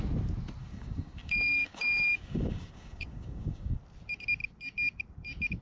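Metal detector beeping on a buried target: two longer high beeps, a short blip, then a run of short quick beeps. Wind buffets the microphone underneath.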